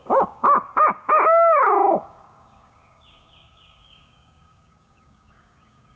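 Hand-held owl hooter call blown in imitation of a barred owl: a quick run of short hoots, each rising in pitch, then one long hoot that drops off at about one and a half seconds in. It is a locator call, blown to make a tom turkey shock-gobble. A songbird's short falling chirps follow faintly.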